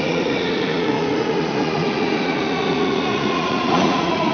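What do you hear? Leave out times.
Electric metro train pulling into an underground station and braking to a stop.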